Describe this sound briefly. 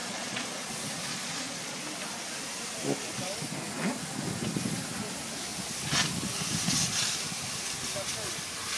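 Steady hiss of a fire hose spraying water on burning brush, with voices in the background.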